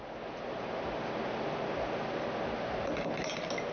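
Light clinks of a glass mustard jar and a metal fork against a small ceramic bowl as whole grain mustard is added to mayo and stirred in. A soft steady hiss fills the first few seconds, then a quick flurry of clinks comes near the end.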